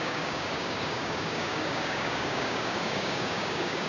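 Fast brown floodwater from a breached river levee rushing past buildings in a steady, unbroken rush of water noise.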